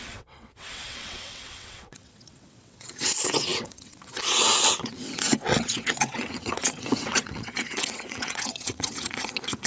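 Close-miked eating sounds of a person with a mouthful of cheesy spicy ramen noodles: a steady slurp at the start, two louder breathy bursts around three and a half and four and a half seconds in, then wet chewing with many small lip and mouth clicks.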